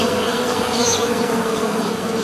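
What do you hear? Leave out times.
Steady buzzing of bees, with short high chirps scattered through it.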